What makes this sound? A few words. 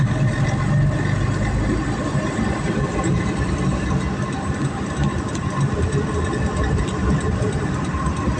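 vehicle engine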